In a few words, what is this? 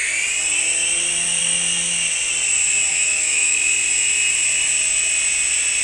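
RC helicopter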